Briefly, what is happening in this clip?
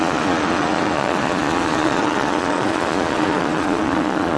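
Large industrial lathe's electric drive motor and gearbox running: a steady mechanical drone with a held hum, amid workshop noise.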